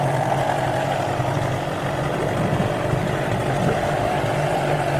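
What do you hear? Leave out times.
Trailersailer's outboard motor running steadily under way at a constant speed, with an even rush of water and air alongside.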